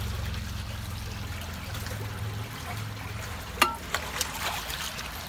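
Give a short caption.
Water trickling and splashing through a partly clogged culvert as beaver-dam mud and sticks are pulled out of the opening by hand, with scattered sharp clicks and knocks of sticks.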